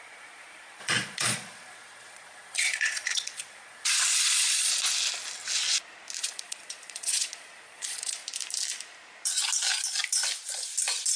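Baking sounds in stainless steel mixing bowls: two knocks, then sugar poured into the bowl with a soft hiss, then a wire whisk beating egg and sugar against the bowl with rapid clicking and scraping near the end.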